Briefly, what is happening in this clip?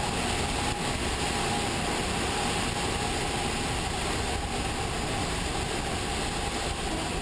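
Steady rush of air over an engineless glider's canopy and fuselage as it glides low on final approach.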